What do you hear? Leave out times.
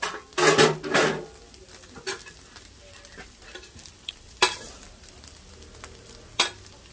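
A pair of flat metal kothu blades chopping kothu roti on a flat griddle: rapid, rhythmic metal-on-metal clanging with a ringing edge.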